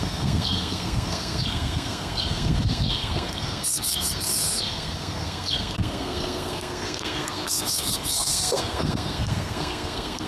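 Small birds chirping faintly in the background, with two short, louder rasping bursts about three and a half and seven and a half seconds in.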